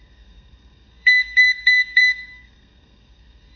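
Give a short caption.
Ecovacs DEEBOT N79S robot vacuum beeping its error alert.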